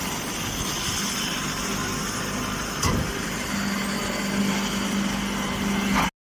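Straw baling and shredding machinery running with a steady mechanical noise. A single knock comes a little before halfway, and a steady motor hum joins soon after. The sound drops out completely for a moment near the end.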